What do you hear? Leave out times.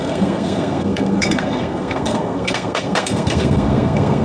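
Metal spatula and ladle stirring a bubbling gravy in a large wok.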